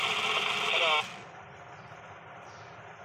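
Talking parrot toy's small motor whirring as it flaps its wings, a steady buzz with a brief snatch of its voice playback, cutting off suddenly about a second in. Then only a low steady hum.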